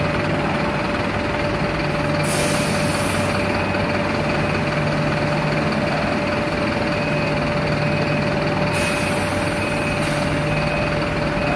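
Heavy diesel vehicles running steadily, an armoured riot-police truck driving past and an articulated bus alongside: a low engine drone, with two short hisses, about two seconds in and again around eight and a half seconds in.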